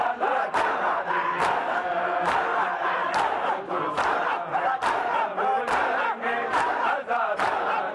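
A large crowd of men chanting a noha together while beating their chests in unison in Shia matam. The hand-on-chest strikes land in a steady rhythm, a little more than once a second, over the loud massed voices.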